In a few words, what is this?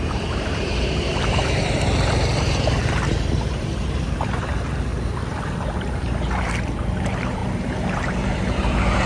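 vehicle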